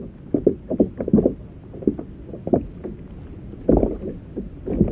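Small waves slapping and sloshing against the hull of a sit-on-top kayak, in irregular short knocks a few times a second.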